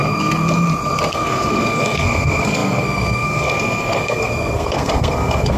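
Lego City passenger train (set 60197) with its Powered Up motor running along plastic Lego track: a faint steady whine with scattered light clicks as the wheels pass over the track joints.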